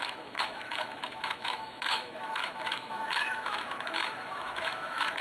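Plastic Rubik's Cube clicking as its layers are turned quickly by hand during a solve, in irregular runs of several clicks a second.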